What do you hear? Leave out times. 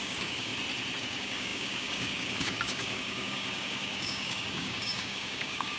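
Holztek six-function automatic edge banding machine running steadily, with a constant motor hum under a high whine.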